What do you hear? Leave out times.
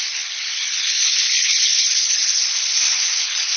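Small sea waves washing in over a pebble beach: a hissing wash of foam over the stones that swells and fades in several surges, the later ones shorter and weaker.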